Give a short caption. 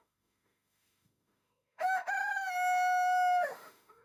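Chickens calling.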